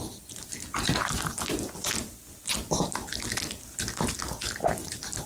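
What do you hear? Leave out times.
Maltese dog biting and chewing a fresh strawberry: faint, wet crunching in scattered small bites.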